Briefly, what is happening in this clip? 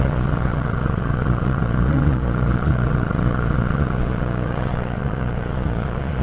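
Honda GB350's air-cooled single-cylinder engine pulling away and accelerating.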